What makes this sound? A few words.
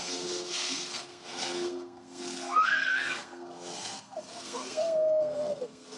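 leaves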